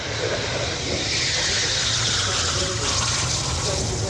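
Eurofighter Typhoon's twin EJ200 turbofan engines at landing power on final approach, the jet rushing past with a whine that falls in pitch from about a second in. Faint air-traffic radio chatter is heard underneath.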